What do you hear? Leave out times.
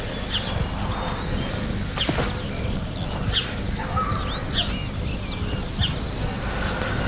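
Birds chirping.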